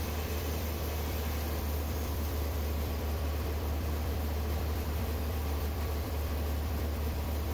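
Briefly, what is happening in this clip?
Large log band sawmill running, a loud steady machine noise with a deep hum underneath.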